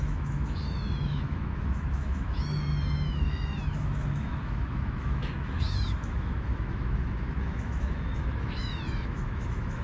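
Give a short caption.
Kitten mewing over and over in short, high-pitched calls that rise and fall, about a dozen in all, begging its mother cat to let it nurse.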